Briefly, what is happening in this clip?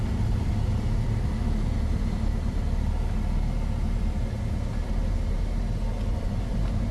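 The Paccar 12.9-litre inline-six diesel of a 2015 Peterbilt 389, heard from inside the cab.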